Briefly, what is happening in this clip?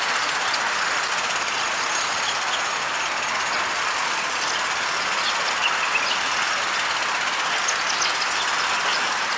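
Short, high chirps and ticks from Indian silverbills (white-throated munias) calling as they forage in a flock. The calls are scattered.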